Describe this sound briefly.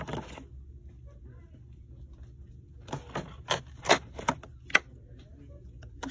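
Irregular sharp clicks and clacks in three clusters over a steady low hum.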